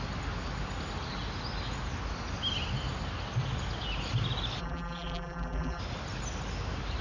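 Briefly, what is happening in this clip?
Outdoor ambience of birds chirping: many short, high chirps and quick falling whistles scattered over a steady wash of background noise.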